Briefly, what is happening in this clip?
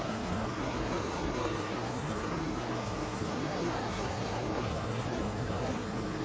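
Wind rushing over the microphone of a motorcycle at road speed, a loud, steady roar that buries the engine.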